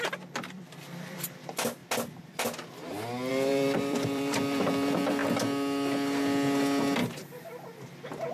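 Sharp plastic clicks and knocks as the scooter's front cowl panels are handled and pried, then a small electric motor spins up quickly, runs steadily for about four seconds and stops abruptly with a click.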